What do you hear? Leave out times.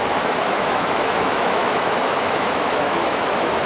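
Torrential rain falling without a break, an even, steady hiss.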